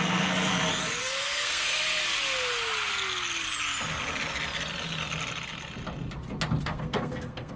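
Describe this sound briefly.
Angle grinder with a cut-off wheel cutting through the steel tailgate hinge of a truck service bed. Its whine dips in pitch as the wheel bites and recovers between cuts.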